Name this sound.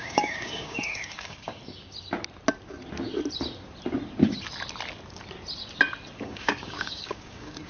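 rooster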